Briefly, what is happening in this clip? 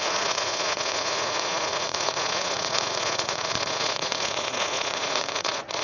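MIG welding arc from a Mig250e inverter welder in smart mode.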